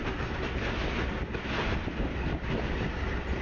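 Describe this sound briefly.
A Pakistan Railways shuttle train's passenger coach running along the track, heard from aboard. The wheels rumble steadily on the rails, with occasional clicks at irregular spacing as they cross rail joints.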